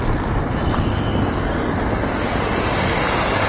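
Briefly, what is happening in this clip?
Electric RC truggy's sensored brushless motor whining as it drives, its thin high pitch gliding up with throttle, over the rush of its tyres on asphalt.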